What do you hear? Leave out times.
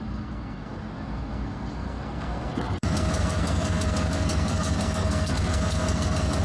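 GE B36-7 diesel locomotive's 16-cylinder engine running.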